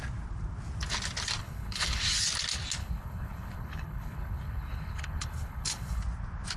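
Camping gear being handled: rustling, a crinkly patch and several sharp clicks, over a steady low rumble of distant highway traffic.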